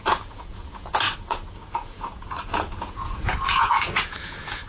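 Hand Phillips screwdriver turning screws out of a cordless drill's plastic housing: faint, irregular small clicks and scrapes of the tip in the screw heads, with one sharper click about a second in.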